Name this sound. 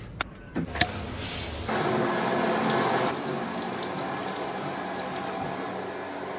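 water tap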